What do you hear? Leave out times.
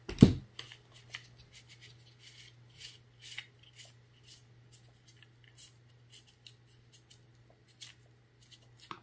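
Hands taking apart a donor FSC/TCP CO2 pistol magazine.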